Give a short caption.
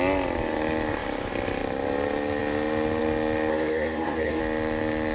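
Engine of a 1:5 scale Stearman PT-17 radio-controlled model biplane in flight.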